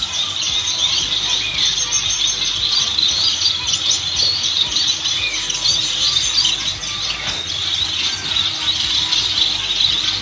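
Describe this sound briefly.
Many caged finches chirping and calling at once, a dense, unbroken chatter of short high calls over a steady low hum.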